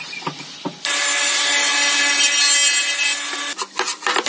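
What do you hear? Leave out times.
King radial arm saw running and cutting kerfs across a wooden beam to form a tenon.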